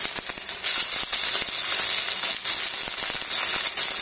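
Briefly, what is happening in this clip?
Raw chicken breast slices sizzling and crackling in hot oil in a stainless steel pan, starting suddenly as the first slice touches the pan and carrying on as a dense, steady crackle.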